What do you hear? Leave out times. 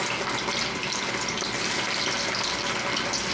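Chicken-mince balls deep-frying in hot oil in a wok: a steady, dense sizzle full of small crackles.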